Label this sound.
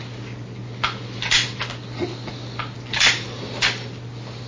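clicks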